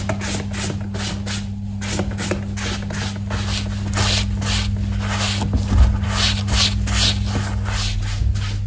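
Cloth rubbed back and forth over a leather shoe upper in quick, even strokes, about three a second, working a leather cleaner in to lift old wax and cream.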